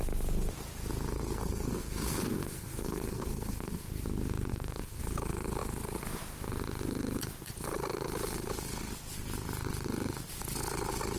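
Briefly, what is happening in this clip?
Domestic cat purring steadily.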